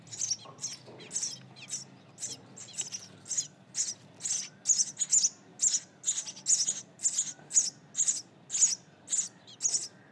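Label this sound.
nestling bird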